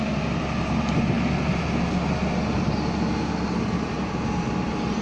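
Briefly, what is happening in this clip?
Diesel engine of a JCB tracked excavator running steadily.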